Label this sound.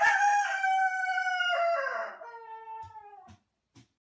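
rooster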